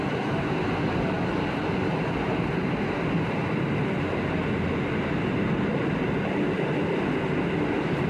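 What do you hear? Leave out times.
New York City subway train running steadily at speed through a tunnel, heard from inside the rear car: a constant, loud noise of wheels on rail and car running gear, with no braking or stops.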